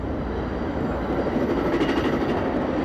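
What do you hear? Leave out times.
A steady low rumble with hiss that fades in from silence and grows louder.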